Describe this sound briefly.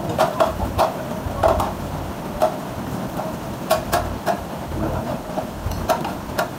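Chopsticks and spoons clicking and clinking against ceramic bowls and plates during a meal.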